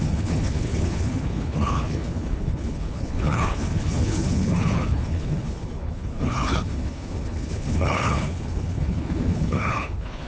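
Laboured, gasping breaths of an exhausted Tarbosaurus, six breaths about one and a half seconds apart, over a steady low rumble.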